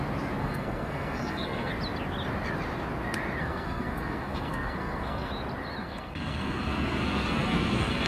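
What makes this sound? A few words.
freight train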